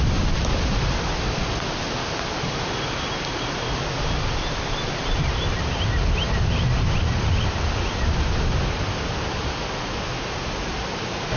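Wind buffeting the microphone in uneven low gusts over open outdoor ambience, with a faint run of short high chirps in the middle.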